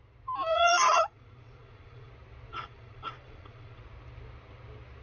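A young woman's short, high-pitched squeal about half a second in, followed by low room hiss with a couple of faint clicks.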